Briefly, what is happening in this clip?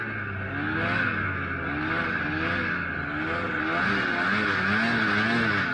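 Old Ski-Doo snowmobile's two-stroke engine running under throttle across powder, its pitch rising and falling.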